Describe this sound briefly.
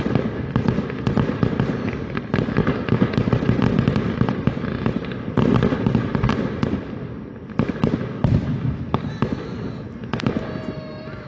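Fireworks display.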